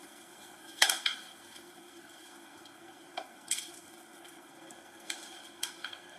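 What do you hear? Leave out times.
Metal utensils clinking and knocking against an aluminium pressure cooker as soaked rice is added to its boiling water: a handful of sharp clinks.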